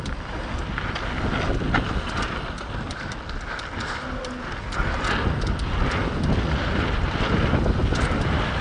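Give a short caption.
Wind rushing over a helmet- or bike-mounted action camera's microphone on a fast mountain-bike descent, with tyre noise on the dirt trail and frequent small clicks and rattles from the bike.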